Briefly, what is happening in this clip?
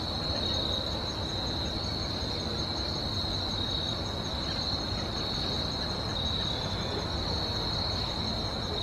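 Steady chorus of insects, a continuous high trill, over a faint low rumble.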